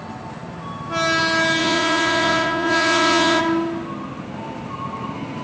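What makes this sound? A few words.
electric train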